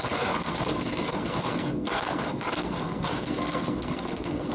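Aluminium foil crinkling and crackling as hands press and crimp it down over a baking pan, a steady run of small crisp clicks.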